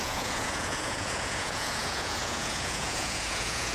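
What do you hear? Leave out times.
Wet-road noise while cycling in the rain.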